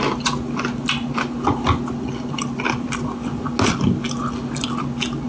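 Close-up chewing of a breaded fried strip, with scattered small crunches and wet mouth clicks. A single sharp, louder click comes about three and a half seconds in.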